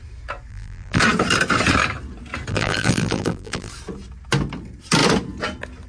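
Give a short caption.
Clatter and knocking of old objects being moved and shifted while rummaging through junk.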